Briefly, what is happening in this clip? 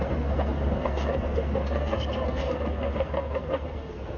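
Heavy diesel engine of earthmoving machinery running steadily, with a fast, even firing rhythm.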